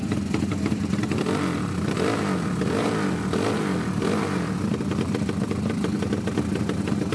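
Drag-race motorcycle engines running at the start line with a rapid, steady pulse; from about one to four seconds in they are revved up and down.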